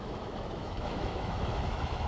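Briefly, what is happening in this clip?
Steady rush of water pouring out of a drainage outlet pipe into a river.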